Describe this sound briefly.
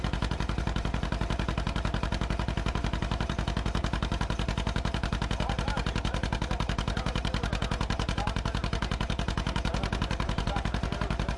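1952 John Deere B's two-cylinder engine working hard under load as it pulls a weight-transfer sled, its exhaust firing in a rapid, even popping.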